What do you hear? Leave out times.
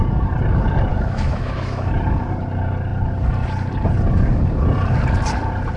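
Party boat's engine running with a steady low hum, under wind and water noise.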